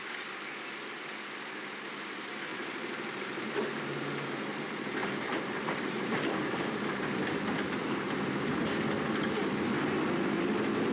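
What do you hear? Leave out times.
McNeilus Autoreach side-loader garbage truck on a Condor chassis, its diesel engine running hard as the truck works the carts.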